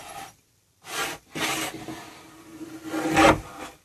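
A wooden board slid by hand along a homemade jointer's fence and table: wood rubbing and scraping on wood in a few short strokes, the loudest near the end.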